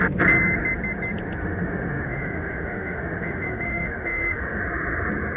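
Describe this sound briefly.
Shortwave receiver in upper sideband on the 20-metre ham band: steady band hiss, broken by brief clicks and dropouts as the tuning knob steps up through the CW segment.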